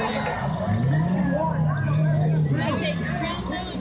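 Demolition derby car engine revving: it climbs in pitch about a second in, holds, and drops back near the three-second mark, over spectators' chatter.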